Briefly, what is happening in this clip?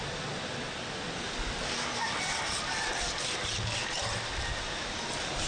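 Kitchen knife slicing raw pork on a wooden tree-stump chopping block: scraping cuts with many sharp ticks, and a few dull knocks of meat and blade on the wood.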